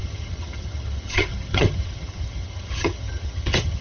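Baseball trading cards being handled: four short, sharp snaps, the two at about 1.8 and 3.8 seconds the loudest.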